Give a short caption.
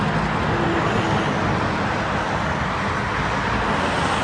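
Motorway traffic: cars, a van and a line of coaches driving past.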